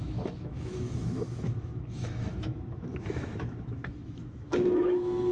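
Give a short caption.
Light handling rustle and clicks.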